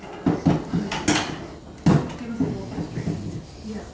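Hollow knocks and clatter of a plastic toy basketball hoop being pushed and bumped over a wooden floor. There are several uneven knocks, the loudest about two seconds in.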